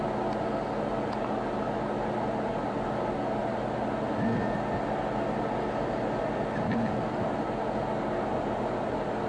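Steady low electrical hum with hiss, with two soft bumps about four and a half and six and a half seconds in.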